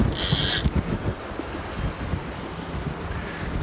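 Wind buffeting the microphone over the low rumble of a boat at sea, with a short high hiss about half a second in.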